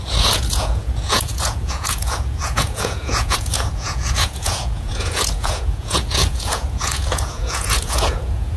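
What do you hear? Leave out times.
A knife shaving thin curls off a split stick to make a feather stick: a long run of short, faint scraping strokes at an uneven pace, a few sharper than the rest.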